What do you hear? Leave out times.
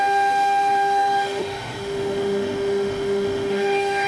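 CNC router's HSD spindle whining at a steady high pitch as it cuts a wood panel, over the hiss of the cut.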